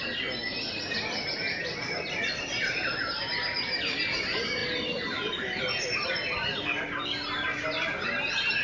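White-rumped shamas (murai batu) singing in contest, many birds at once: a dense, unbroken tangle of whistles, chatters and quick trills.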